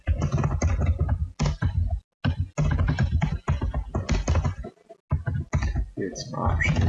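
Computer keyboard being typed on in quick runs of keystrokes, with short pauses between the runs.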